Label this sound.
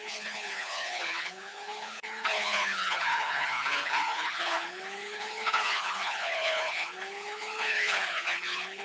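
motor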